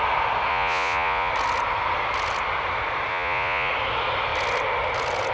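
Eurofighter Typhoon's twin EJ200 turbofans running steadily at low taxi power, a jet whine over a broad rush of exhaust noise.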